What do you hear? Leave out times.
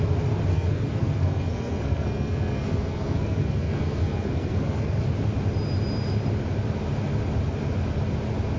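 Cummins ISL9 inline-six diesel engine of a NABI 40-foot transit bus, heard while the bus is moving, with next to no transmission whine.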